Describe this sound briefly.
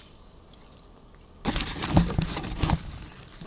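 Eating sounds: chewing and biting on a burger and chicken nuggets.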